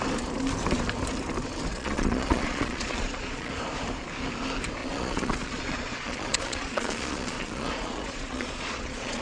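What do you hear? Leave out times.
Mountain bike rolling fast down a dirt singletrack: a steady rushing of tyres on packed dirt.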